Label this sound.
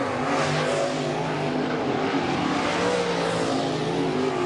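race car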